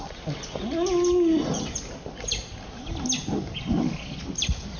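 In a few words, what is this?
birds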